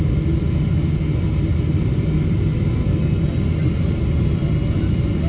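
Steady low rumble of a jet airliner's engines and rushing air heard inside the passenger cabin during the descent to land, with faint steady whining tones above it.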